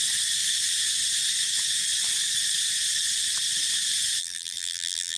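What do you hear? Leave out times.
A steady, loud chorus of insects, a high dense drone, with faint scattered crackles of dry leaves as monkeys move over the leaf litter.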